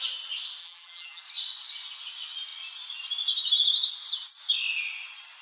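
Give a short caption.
European robin singing.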